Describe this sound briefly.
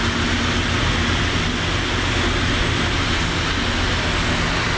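TIG welding arc on steel pipe during the hot pass: a steady hiss over a constant low electrical hum from the welding set, unbroken throughout.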